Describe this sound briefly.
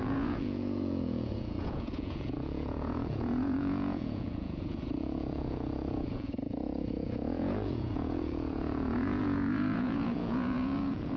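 2023 Beta 390 Race Edition's single-cylinder four-stroke engine running under load on an enduro trail, its pitch rising and falling continually as the throttle is opened and closed.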